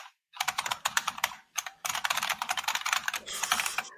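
Rapid typing on a computer keyboard: fast runs of key clicks, with a short break about two seconds in.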